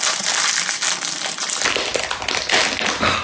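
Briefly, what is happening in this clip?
Plastic snack bag of caramel corn crinkling as it is pulled open and handled: a dense, unbroken run of crackles and rustles.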